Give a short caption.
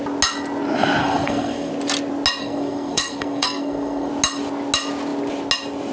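Long wrench working the cylinder head bolts of a Honda J35 V6: metal-on-metal knocks as the socket goes onto a bolt.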